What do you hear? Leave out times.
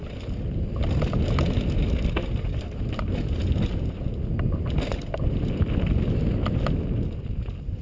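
Wind rushing over the microphone of a rider-worn camera during a fast downhill mountain-bike descent on a dirt forest trail, with rumble and clattering from the bike over rough ground.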